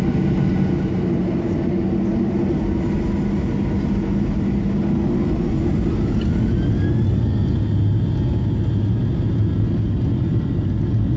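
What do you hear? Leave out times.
Boeing 737-800's CFM56-7B jet engines, heard inside the cabin over the wing, spooling up to takeoff thrust.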